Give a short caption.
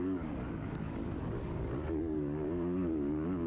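Motocross bike engine heard from the onboard camera, revving hard and rising and falling in pitch again and again as the throttle is worked and gears change through the lap.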